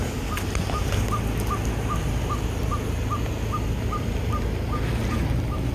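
A bird calling one short, even note over and over, about two or three times a second, with a low rumble underneath and a single sharp click about half a second in.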